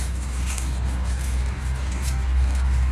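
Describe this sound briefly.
Rustling and crackling of dry pine needles and leaf litter as hands dig around and cut bolete mushrooms from the forest floor.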